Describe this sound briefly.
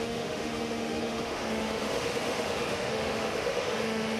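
Car engine idling and running steadily, its pitch wavering up and down slightly now and then.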